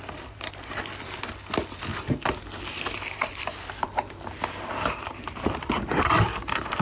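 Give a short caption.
Plastic shrink wrap crinkling and tearing as a sealed trading-card hobby box is unwrapped and opened, with scattered sharp clicks and rustles of the cardboard box.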